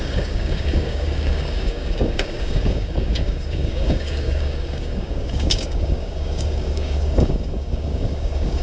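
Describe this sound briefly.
Fishing boat at sea with wind buffeting the microphone over a steady low rumble, broken by a few sharp knocks.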